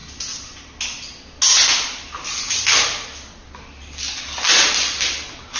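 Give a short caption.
A roll of aluminium tape being opened and worked by hand.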